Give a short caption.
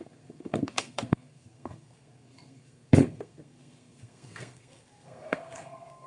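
Kitchen handling sounds of a hand mixing chicken wings with brown sugar in a plastic bowl, with scattered sharp knocks and taps on the counter.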